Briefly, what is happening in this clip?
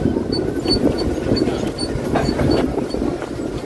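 Pier shuttle vehicle driving along, its running noise mixed with wind rushing over the microphone, with a few faint ticks.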